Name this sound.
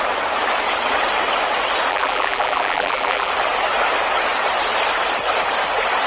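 river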